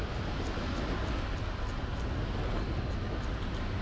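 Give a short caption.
Steady rolling noise of a fixed-gear bicycle's tyres on asphalt, with air rushing over an action-camera microphone.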